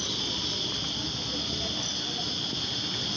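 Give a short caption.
Steady high-pitched chorus of insects chirping outdoors, faint and unbroken.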